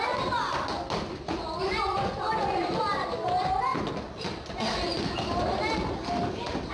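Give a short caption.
A class of primary-school children shouting and cheering all at once during a relay game, with a few thuds among the voices.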